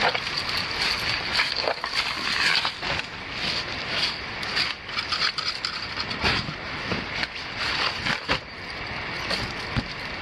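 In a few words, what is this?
paddling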